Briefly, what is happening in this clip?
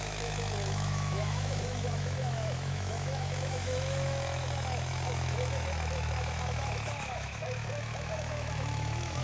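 Diesel tractor engine running hard under load, its pitch shifting as it works, with a crowd's voices mixed in.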